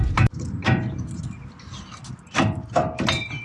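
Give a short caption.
Several sharp metallic knocks and clanks, some ringing briefly, as the 2006 Ford F-250's front brake caliper is worked loose from the rotor. The caliper was stuck and needed force to come off.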